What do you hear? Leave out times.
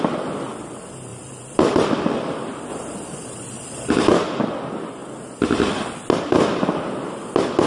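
Perfetto 144-shot fireworks cake with straight-firing 25 mm tubes shooting off one shot after another, each a sharp bang that trails off.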